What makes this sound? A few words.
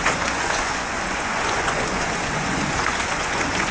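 stirring stick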